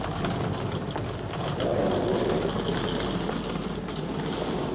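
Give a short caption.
Wheeled suitcases rattling as they are rolled over paving.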